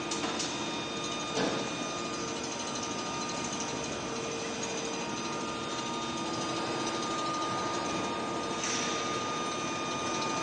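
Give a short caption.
Aluminium bar induction heat treatment line and surrounding factory machinery running: a steady mechanical hum with several held tones, broken by a few short knocks and clicks.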